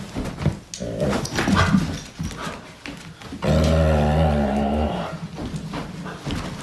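Giant Schnauzer growling in play while keeping a milk bone away: rough low sounds, then one long low growl about three and a half seconds in.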